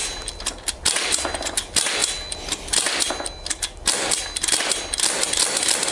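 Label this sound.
pellet gun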